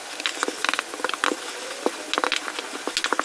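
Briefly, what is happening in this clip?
Wooden rolling pin rolling out yeast dough on a floured silicone pastry mat: scattered light taps, clicks and rubbing.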